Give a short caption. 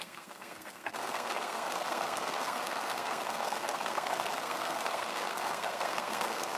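Pot of cut vegetables simmering on a gas stove: a steady hiss with fine crackling.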